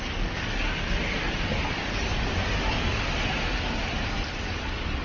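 Rainy city street ambience: a steady hiss of rain and tyres on wet road over a low traffic rumble, a little louder in the middle.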